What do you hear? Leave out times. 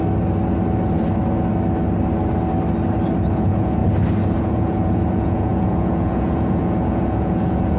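Irisbus Citelis 18 articulated city bus with its IVECO Cursor 8 diesel engine running steadily, a constant drone with a steady pitch that neither rises nor falls.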